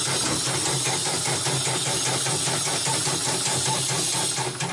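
CNY portable embroidery machine stitching, its needle mechanism clicking in a fast, even rhythm over the steady hum of the motor. It is a test run after repair of a total power failure, and it runs smoothly without the thread breaking.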